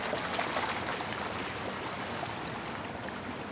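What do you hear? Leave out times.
Shallow water running and trickling over stones.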